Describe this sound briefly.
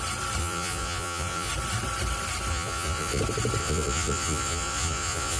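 Lego Technic electric motor driving a Lego chain and gear train in a homemade continuously variable transmission, whirring steadily with a regular pulse from the chain and gears.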